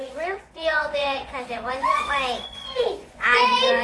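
A young child's voice making drawn-out sounds that glide up and down in pitch, with no clear words.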